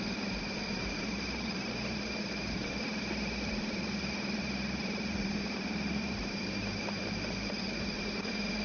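Electric meat grinder running steadily as it minces vegetables, a constant motor hum with a steady low drone.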